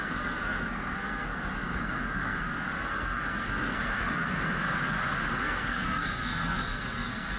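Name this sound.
wind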